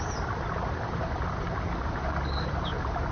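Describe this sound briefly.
Nature ambience.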